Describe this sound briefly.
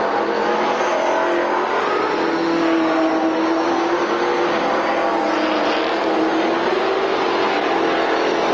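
A pack of oval-track stock cars racing, several engines running hard together without a break, their pitch wavering up and down as the cars go round.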